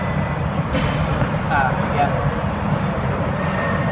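Background noise of a large gym: a steady low rumble with faint, indistinct distant voices, a thin high tone near the start and a single click about a second in.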